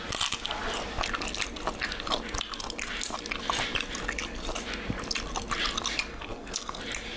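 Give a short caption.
Mouth sounds of eating cooked sea snails: wet smacking and chewing, with many quick sharp clicks throughout.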